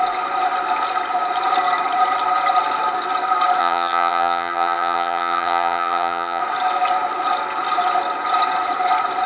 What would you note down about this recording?
Berlin Buch, former trickle fields / Rieselfelder, where for more than a century the waste water of the city was spread out into the landscape. During the last 20 year, water management and renaturation of formerly straightened ditches has been established, in order to keep water available to the vegetation in the area, feed swamps and moores and clean the still polluted water. Contact Mic recording of the water flow. (Sony PCM D50, DIY contact mics)